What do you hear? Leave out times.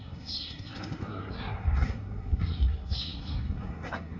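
Small birds chirping.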